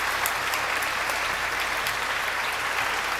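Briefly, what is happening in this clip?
Audience applauding steadily after a big band piece ends.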